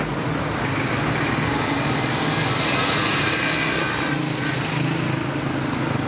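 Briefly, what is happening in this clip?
Street traffic, with car and motorcycle engines running close by in a steady, loud hum.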